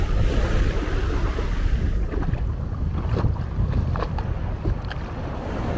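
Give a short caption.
Small, gentle sea waves breaking and washing up the beach, kept low by the breakwaters, with wind rumbling on the microphone.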